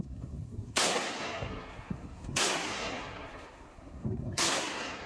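AK-47 rifle firing three single shots, spaced about a second and a half to two seconds apart, each followed by a long echoing tail.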